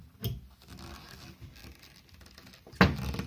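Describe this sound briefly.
End-cutting pliers gripping finish nails and levering them back through wood trim: an irregular run of clicks and knocks as the steel jaws bite and rock against the wood, with short scraping stretches in between.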